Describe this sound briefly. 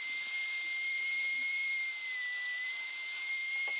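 Trim router with a 45-degree chamfer bit running at speed, cutting chamfers on hardwood stretchers: a steady high whine.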